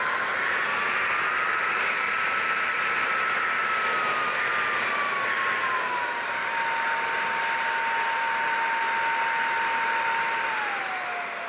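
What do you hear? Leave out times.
Wagner FC 4000 18V cordless XVLP paint sprayer's turbine motor idling with a steady whine.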